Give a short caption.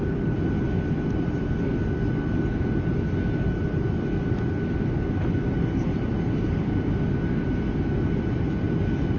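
Steady jet engine and airflow noise heard inside the cabin of a Boeing 737 airliner in flight: an even, low rumble with a faint steady whine running through it.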